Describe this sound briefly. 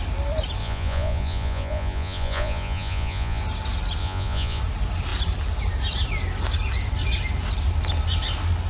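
Chorus of several wild birds calling and singing, with many quick high notes sliding downward and, at times, runs of short lower notes. A steady low rumble lies underneath.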